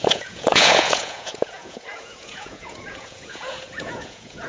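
A single shotgun shot of buckshot fired by another hunter nearby: a sudden loud bang about a second in that dies away within half a second, followed by faint scattered rustling.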